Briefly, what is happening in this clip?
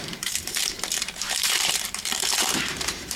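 Foil wrapper of a Prizm basketball trading-card pack being torn open and crinkled by hand.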